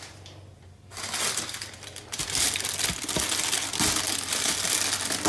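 Thin plastic bag of seed potatoes crinkling as it is handled, starting about a second in, with two louder sharp crackles near the end.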